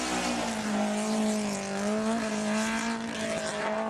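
1963 Elva Mk VII sports-racer's engine running hard at high revs, its pitch holding fairly steady with small rises and dips as the car works through an autocross cone course.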